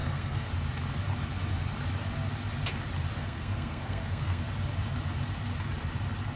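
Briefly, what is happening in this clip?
Battered chicken pieces shallow-frying in hot oil in a pan.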